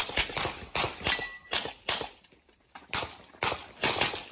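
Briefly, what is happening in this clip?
Rapid pistol fire: many sharp shots, often in quick pairs, in one fast string.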